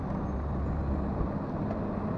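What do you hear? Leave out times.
Heavy truck's diesel engine running with road and tyre noise inside the cab, the rumble swelling and easing as it drives.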